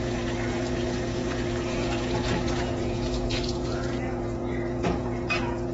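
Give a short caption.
Pot of water heating on an electric coil stove, a soft bubbling hiss over a steady low hum.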